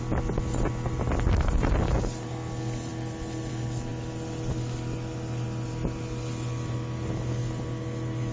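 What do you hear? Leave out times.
Mercury 115 hp 'Tower of Power' inline-six two-stroke outboard running at a steady speed.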